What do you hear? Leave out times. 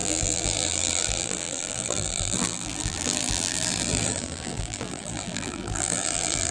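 Small two-stroke go-kart engine, a Comer 50, running at low speed with a busy mechanical rattle, mixed with the whine and clatter of a plastic battery-powered ride-on car.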